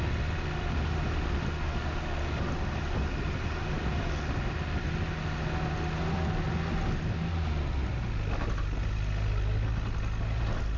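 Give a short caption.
4WD vehicle engine running at low speed on a rough dirt track: a steady low drone with occasional knocks from the body over bumps.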